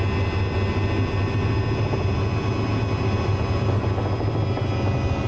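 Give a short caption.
Helicopter engine and rotor running steadily in flight, heard from inside the cabin as a continuous hum with steady tones.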